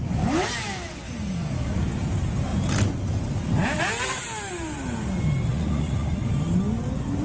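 Cruiser and touring motorcycles riding past one after another, engines revving, each bike's pitch rising and then falling as it goes by. The loudest passes come about half a second in and about four seconds in.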